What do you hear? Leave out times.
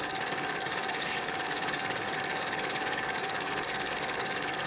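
Film projector running.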